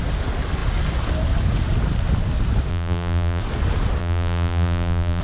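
Wind buffeting the microphone over the steady rush and hiss of water along the hull of a Tornado catamaran sailing fast.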